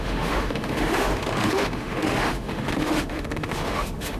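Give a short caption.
Footsteps crunching through packed snow.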